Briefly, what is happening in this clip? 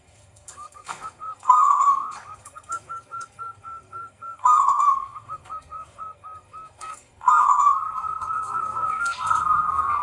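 Zebra dove (perkutut) cooing.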